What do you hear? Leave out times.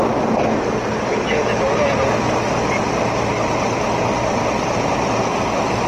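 Road traffic passing close by, vehicles going by one after another so that the noise swells and fades several times over a steady background of engine hum.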